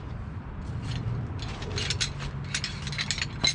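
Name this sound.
camping chair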